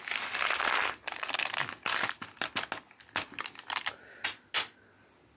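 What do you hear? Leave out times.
A crinkly plastic snack packet being handled and emptied over a takeaway tray.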